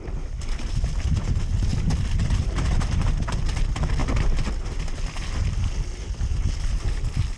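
Mountain bike descending a rough, rocky trail: a dense, irregular clatter of tyre, chain and frame knocks over a steady low rumble.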